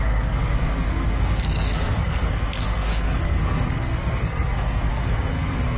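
Case IH rotary combines running while cutting soybeans, a steady low engine drone with even hum lines. Two brief rustles come about one and a half and two and a half seconds in.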